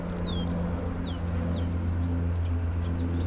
Poznan, balcony - sightseeing plane
engine rumble of a sightseeing plane making a circle over Sobieskiego housing district.
Poznan, Poland, 14 June 2015